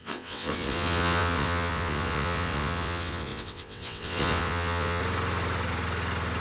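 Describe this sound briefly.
Toro Recycler's Briggs & Stratton lawn mower engine being pull-started on its newly replaced carburetor: a few short cranking pulls.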